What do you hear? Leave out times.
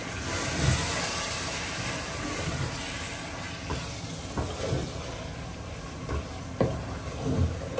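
Tap water running into a plastic bowl as raw chicken pieces are rinsed by hand in a stainless-steel sink.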